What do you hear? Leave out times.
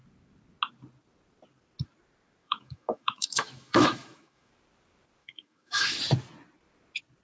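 Scattered small clicks and knocks of computer handling, mouse or keyboard clicks and desk contact close to the microphone.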